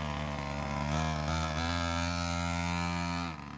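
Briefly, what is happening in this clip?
Pocket bike's small 50cc two-stroke engine running and revving as the bike pulls away.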